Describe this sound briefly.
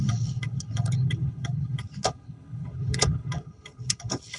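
Car engine and road rumble heard from inside the cabin.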